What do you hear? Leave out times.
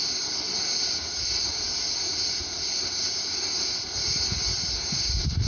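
A steady, high-pitched chorus of insects, shrilling with a fine, even pulse.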